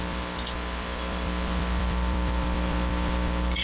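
Steady low electrical mains hum with a faint hiss from the recording chain, getting slightly louder near the end.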